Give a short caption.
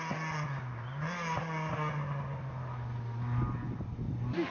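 Renault Clio hillclimb car's engine at full throttle, revving hard. The pitch climbs and drops again and again with gear changes and lifts for corners, and the sound changes abruptly a few times where the footage cuts.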